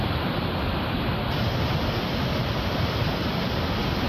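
Muddy floodwater of a stream in spate rushing hard through and over the piers of a bridge and weir, making a loud, steady rush of water.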